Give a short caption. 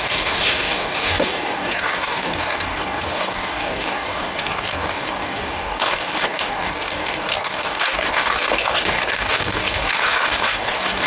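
Packaging rustling and crinkling in irregular bursts as a small panel meter is unwrapped by hand.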